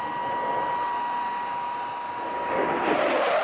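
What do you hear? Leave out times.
Saab 37 Viggen's Volvo RM8 afterburning turbofan in flight.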